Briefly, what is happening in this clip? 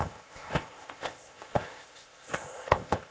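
Irregular sharp clicks and knocks from the parts of an EDgun Matador air rifle being handled as its stock frame is pushed forward and seated on the puzzle joint.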